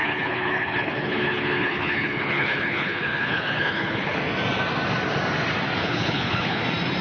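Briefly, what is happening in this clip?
Four jet engines of a British Airways Boeing 747-400 at take-off power, climbing out overhead and away.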